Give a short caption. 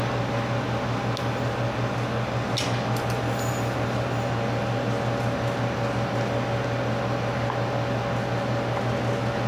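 Window air conditioner running with a steady hum. A few sharp clicks of a spoon and fork against a plastic food container are heard over it.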